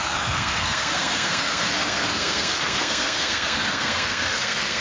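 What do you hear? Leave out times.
A low engine rumble.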